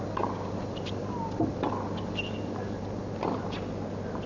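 Tennis ball hit back and forth in a rally: sharp racket strikes and ball bounces on a hard court, coming every second or two, over a low steady background of the venue.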